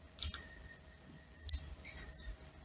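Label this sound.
cockatiel beak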